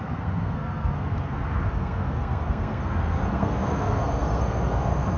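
Steady low rumbling outdoor noise, with faint thin high tones joining about halfway through.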